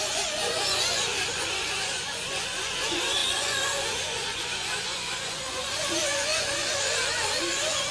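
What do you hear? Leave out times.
Several nitro RC buggy engines running at high revs, a high buzzing whose pitch keeps rising and falling as the cars accelerate and back off. A steady low hum runs underneath.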